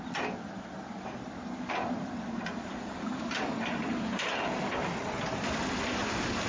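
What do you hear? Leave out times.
Footsteps on a metal grating footbridge.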